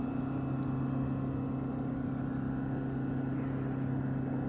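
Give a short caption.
Steady low drone of a running engine or machine, holding one unchanging pitch.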